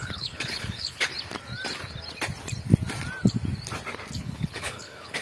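A bird calling over and over, a short whistle that rises and falls, about every second and a half, with higher chirps between, over scattered sharp clicks.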